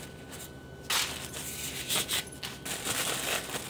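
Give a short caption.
Thin clear plastic bag crinkling and rustling as hands squeeze it and twist it closed around a packed mass of cardboard pieces, with irregular crackles and sharp snaps of the plastic.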